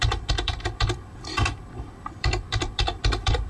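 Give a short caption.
Fast typing on a computer keyboard.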